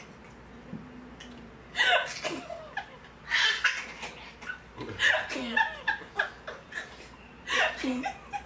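A woman laughing in several short bursts.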